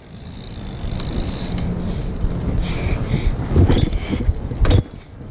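BMX bike rolling on asphalt: a steady low rumble of tyres and wind on the microphone, with a few sharp knocks from the bike about three and a half and four and a half seconds in.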